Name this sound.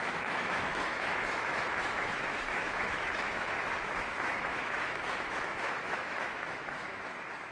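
applause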